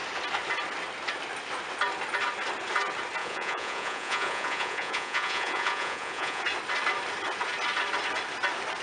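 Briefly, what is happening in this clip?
Stone-crushing plant running: a cone crusher and belt conveyors, with a steady, dense clatter of crushed rock.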